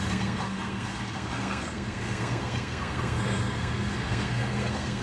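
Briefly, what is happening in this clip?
Tank cars of a Norfolk Southern crude oil train rolling steadily past at close range, wheels running over the rails.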